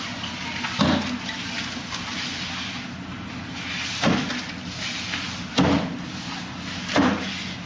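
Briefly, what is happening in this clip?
Wing Chun wooden dummy struck by hands and forearms against its wooden arms and trunk.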